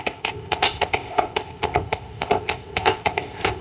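A rapid, somewhat uneven run of sharp clicks or taps, about six a second.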